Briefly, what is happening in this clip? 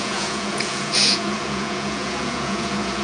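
Restaurant room tone: a steady machine hum, with a few short clinks and knocks of tableware.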